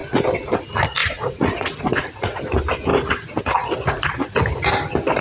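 Close-miked eating of curried chicken: wet chewing and mouth smacks with quick, irregular clicks as fingers pull the gravy-soaked meat off the carcass.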